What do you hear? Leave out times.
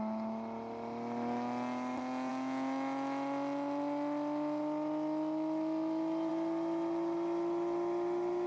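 Nissan R32 Skyline GT-R's twin-turbo RB26 straight-six making a power run on a chassis dyno.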